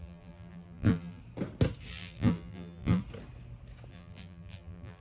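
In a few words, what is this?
basketball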